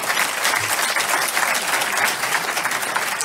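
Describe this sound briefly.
Audience applauding.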